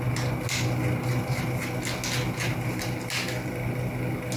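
A handful of faint, sharp clicks, the loudest a little over three seconds in, from a small screw being driven with a precision screwdriver into the Anki Vector robot's plastic shell.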